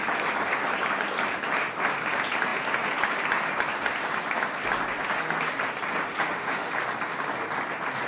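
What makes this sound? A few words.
crowd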